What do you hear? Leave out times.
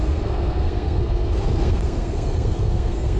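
Wind buffeting the microphone and tyre noise from a loaded touring bicycle riding downhill, a steady rushing rumble.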